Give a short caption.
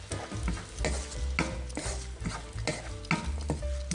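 Wooden spoon stirring minced beef and chopped onion frying in a nonstick pan.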